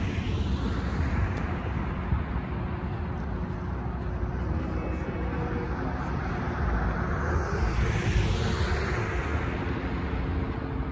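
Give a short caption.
Cars passing on the road.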